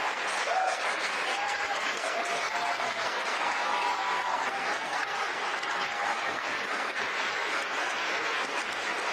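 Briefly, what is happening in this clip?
Audience applauding: long, steady applause that breaks out right after the closing line of a speech.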